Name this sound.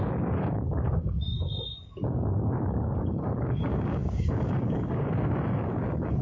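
pressure washer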